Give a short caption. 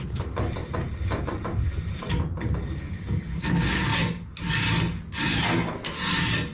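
Hand tap in a T-bar tap wrench being turned to cut a thread in a steel bar held in a bench vise, with faint scrapes and clicks.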